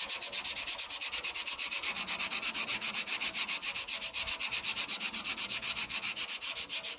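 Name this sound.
sandpaper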